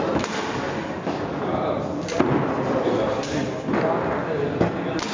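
Foosball table in play: a few sharp clacks of the ball and rods, over steady chatter from onlookers.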